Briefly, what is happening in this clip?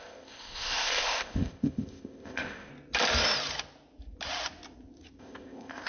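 Cordless drill/driver spinning in several short bursts, about four loud ones, as it works bolts on the engine, with quieter handling clicks between.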